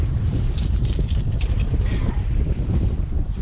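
Wind buffeting the microphone with a steady low rumble. A short run of sharp clicks and rattles comes about half a second in and lasts a little over a second.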